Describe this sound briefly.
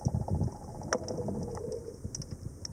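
Underwater sound picked up by a camera: low, muffled bubbling and rumbling in irregular bursts, with scattered sharp clicks throughout.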